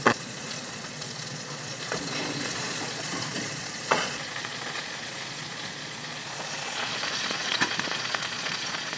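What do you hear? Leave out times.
Meatballs sizzling in a hot frying pan.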